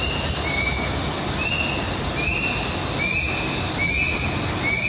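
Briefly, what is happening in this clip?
Steady high-pitched insect drone with a repeated animal call over it.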